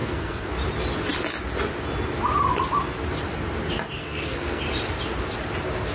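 Steady outdoor background with a few sharp clicks as potting soil and a small hand tool are handled at a plant pot, and a short bird chirp about two and a half seconds in.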